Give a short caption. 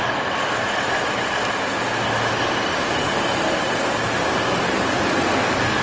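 Diesel multiple unit idling while stationary.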